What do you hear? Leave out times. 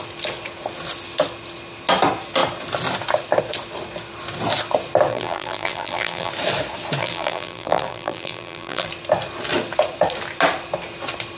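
Wooden spoon stirring a thick béchamel sauce in a stainless steel saucepan: irregular knocks and scrapes of the spoon against the pan, over a faint steady hum.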